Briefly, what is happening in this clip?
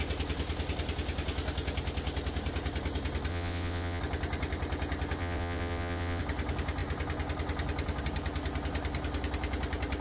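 A boat's engine running steadily, with a fast, even pulse and a deep low hum.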